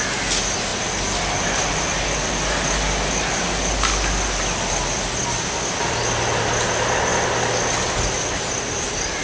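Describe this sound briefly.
Insects droning: one steady, high-pitched buzz that holds the same pitch throughout.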